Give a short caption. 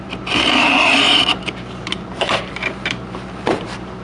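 Stihl 2-in-1 chain sharpener being pushed across the cutting teeth of a Stihl chainsaw chain, sharpening them.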